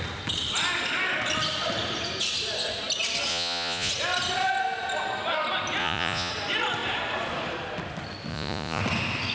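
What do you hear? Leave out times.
Basketball game in a gymnasium: a ball bouncing on a hardwood court amid players' indistinct voices and calls, echoing in the large hall.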